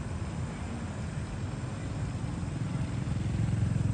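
A small engine running steadily with a low, rapidly pulsing rumble that grows louder about three and a half seconds in.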